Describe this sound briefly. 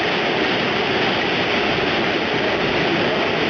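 Rough sea breaking and churning: a steady rushing noise with no distinct events.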